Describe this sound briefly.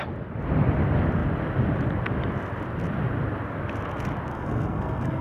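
Motorcycle riding in traffic: a steady rush of wind and road noise over the microphone, with the engine running underneath.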